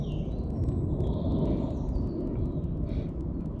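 Outdoor ambience: a steady low rumble with a few faint, short bird chirps scattered through it.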